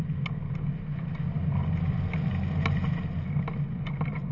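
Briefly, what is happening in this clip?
Wind rushing over the microphone of a camera mounted on a hang glider in flight.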